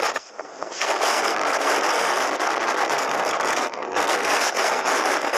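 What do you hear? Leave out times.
Wind buffeting the microphone of a helmet-mounted camera on a moving motorcycle.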